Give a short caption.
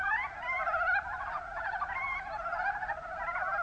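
Mountain brown frogs (Rana ornativentris) calling: many short calls overlapping without a break.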